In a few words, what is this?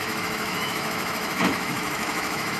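backhoe loader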